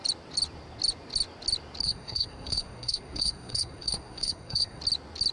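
A cricket singing: short high-pitched chirps repeated evenly, about three a second.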